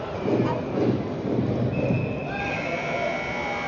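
Arena hockey play heard from behind the glass: a few sharp knocks of puck and sticks against the boards amid crowd noise, then, about halfway through, a long steady high-pitched tone that holds to the end.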